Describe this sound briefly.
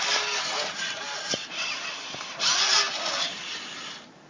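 Genibo QD robot dog's leg servo motors whirring and gears clicking as it moves.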